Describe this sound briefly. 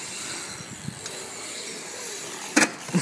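BMX bike riding over skatepark concrete, giving a steady rolling hiss.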